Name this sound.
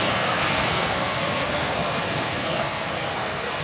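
river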